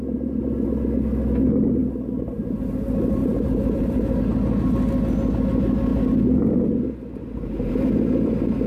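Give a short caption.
2013 Mustang GT's 5.0-litre V8 through a Borla S-Type axle-back exhaust, heard at the tailpipe while driving.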